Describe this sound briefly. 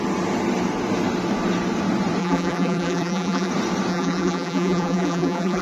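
Large belt-driven electric motor and water pump running with a steady hum.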